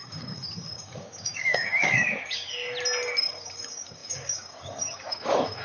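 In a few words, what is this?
wind chime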